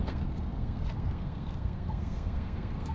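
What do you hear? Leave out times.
Downtown street noise: a steady low rumble with a few faint clicks.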